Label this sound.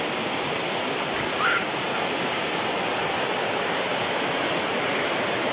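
water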